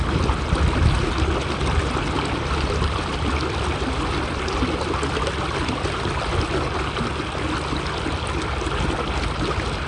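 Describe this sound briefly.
Water splashing and lapping along the hull of a small electric boat cruising slowly.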